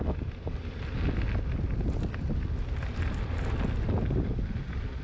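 Wind buffeting the microphone as a bicycle rolls over loose gravel, a steady rumble with scattered crackles of tyres on stones.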